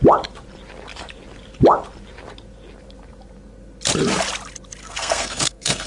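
Two brief, loud blips that rise in pitch, about a second and a half apart. From about three and a half seconds in, wet cement slurry pours and splatters from a small steel bowl into a sand trench in several splashy bursts.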